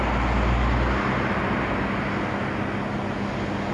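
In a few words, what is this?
background noise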